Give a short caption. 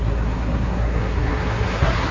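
Nissan Y62 Patrol's 5.6-litre V8 driving along a rough unsealed road.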